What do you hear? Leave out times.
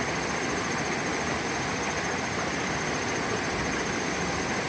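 Shallow river flowing over a rocky bed: a steady, even rushing of water.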